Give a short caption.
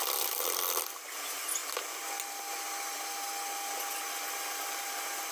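Wire whisk scraping, clicking and squeaking against a stainless steel saucepan while a flour-and-butter roux is stirred and liquid is whisked in for brown gravy. A thin steady whine comes and goes in the background.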